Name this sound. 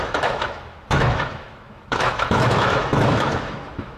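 explosion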